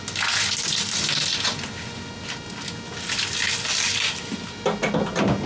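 A head of cabbage being torn apart by hand: crisp crunching and rustling of leaves coming in bursts, with a few sharp clicks near the end.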